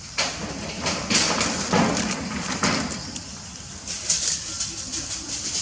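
Rustling and crunching of a dry plant husk as a monkey handles it and chews it, in two spells of crackly bursts: a louder one in the first half and a weaker one near the end.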